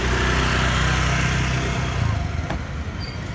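A vehicle engine running steadily with a low hum, growing quieter about two seconds in.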